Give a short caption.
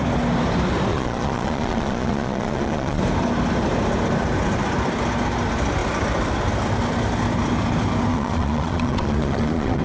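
A truck engine idles steadily.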